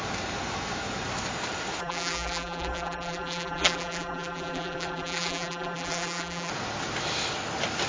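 Cabin noise inside a 2002 MCI D4000 coach under way: the Detroit Diesel Series 60 inline-six diesel running steadily under road and tyre noise. A sharp click about halfway through, and a few brief hissy bursts.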